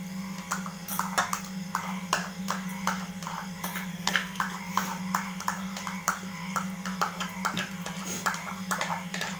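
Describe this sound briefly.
Eating sounds: metal spoons clicking and scraping against plastic bowls.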